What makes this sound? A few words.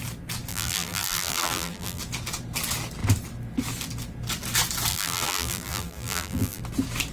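foil wrapper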